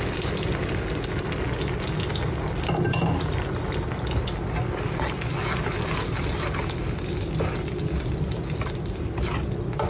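Blended chili paste of chilies, shallots, garlic and ginger sizzling and crackling in hot oil in a wok while it is stirred with a spoon. A brief louder clatter comes about two and a half seconds in, and two sharp clicks come near the end.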